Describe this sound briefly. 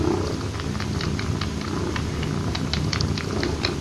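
Kitten purring steadily while it suckles on a fluffy bath rug as if nursing.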